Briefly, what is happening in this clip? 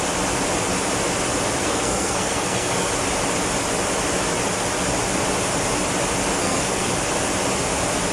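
Ōko Falls, a tall waterfall, pouring into its plunge pool: a steady, unbroken rush of falling water.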